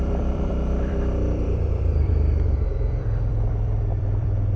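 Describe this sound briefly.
Twin-cylinder adventure motorcycle engine running under load while riding up a gravel road.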